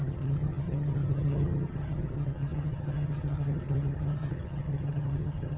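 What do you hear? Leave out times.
Steady low rumble and buffeting of a vehicle riding slowly along a narrow lane, with wind on the microphone.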